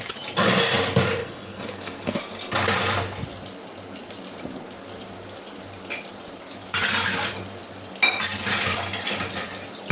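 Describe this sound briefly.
Kitchen tap running steadily into a stainless steel sink.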